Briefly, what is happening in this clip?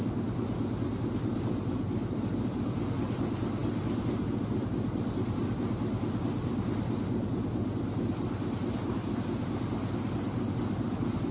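Passenger ferry's engines running steadily under way: a constant low drone.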